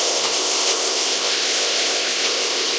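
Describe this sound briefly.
Mini rod pulling tractor's engine running flat out under load as it drags the weight-transfer sled, its pitch wavering as the rpm rises and falls.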